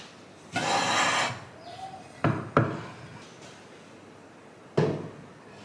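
Decor pieces being handled and set down on a wooden shelf: a short burst of rustling about a second in, then two quick knocks close together and a third knock near the end.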